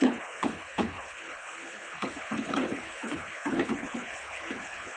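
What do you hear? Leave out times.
Repeated sharp hammer taps on the lead posts and cover of a tubular battery being assembled. They come in quick runs of several strikes with short pauses between.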